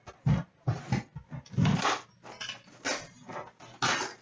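Hands handling cardboard Upper Deck hockey card boxes and foil card packs on a counter: a string of short, irregular knocks and rustles.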